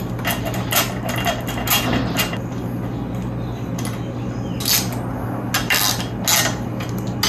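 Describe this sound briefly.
Irregular metallic clinks and taps of bolts and hand tools against the oil filter housing on a BMW S54 engine block as its hardware is fitted.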